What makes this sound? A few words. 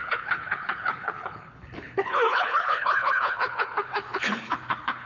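laughter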